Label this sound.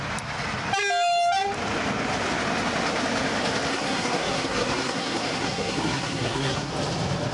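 train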